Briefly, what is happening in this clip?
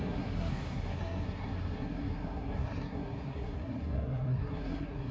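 Side-loader recycling truck emptying a wheelie bin with its automated arm: two knocks as the bin is tipped.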